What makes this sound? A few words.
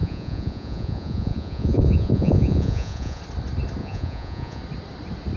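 wind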